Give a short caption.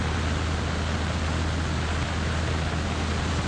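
Bücker Jungmann biplane in flight: steady engine and propeller drone mixed with rushing airflow over an open-air camera.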